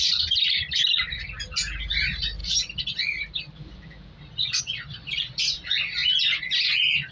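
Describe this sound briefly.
Budgerigars chattering with dense, rapid chirps.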